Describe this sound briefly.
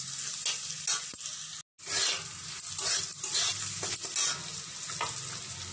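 Sliced onions and spices sizzling in hot oil in an aluminium kadai, stirred with a metal spatula that scrapes and knocks against the pan.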